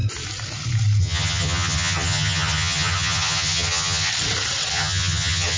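Chopped onion, potato sticks and green chilli sizzling as they fry in a pan, stirred with a metal spatula. The sizzle cuts in abruptly just after the start and holds steady.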